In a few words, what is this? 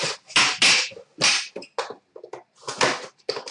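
crackling noise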